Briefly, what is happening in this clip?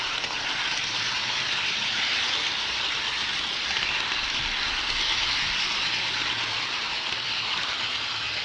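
An HO-scale model train running along its track, heard from a camera riding on it: a steady rushing rattle of small metal wheels on the rails and the drive running.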